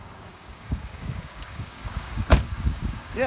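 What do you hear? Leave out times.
A quiet, steady background inside a Honda Ridgeline's cabin.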